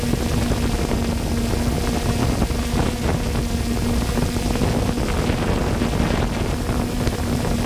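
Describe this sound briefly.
3DR Solo quadcopter's motors and propellers running steadily in a hover: a constant whine over wind rush, heard from the camera carried on the drone.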